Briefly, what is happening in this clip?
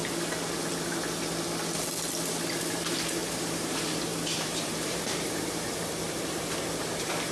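Catfish pieces deep-frying in hot oil in a cast iron pot: a steady sizzle dotted with small crackles and pops.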